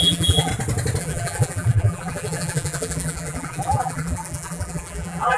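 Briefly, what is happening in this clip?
Vehicle engines running steadily on a road, under overlapping voices.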